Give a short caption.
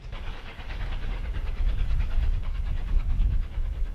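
Steam locomotive hauling a train past.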